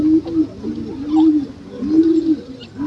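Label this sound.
francolin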